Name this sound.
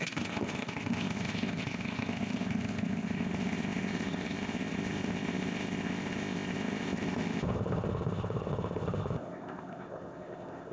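outboard motor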